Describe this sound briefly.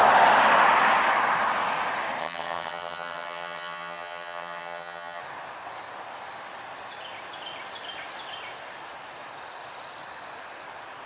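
Outdoor background on a golf course.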